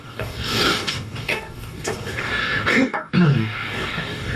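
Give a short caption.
Eating utensils clicking and scraping against a metal baking pan and a ceramic bowl, with many short sharp clinks, as noodles are picked up with chopsticks and a fork. A few short noisy stretches, likely noodles being slurped, come in between.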